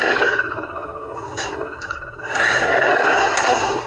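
Moo can toy tipped twice, each time giving a falling, wavering 'moo'; the second starts about two and a half seconds in.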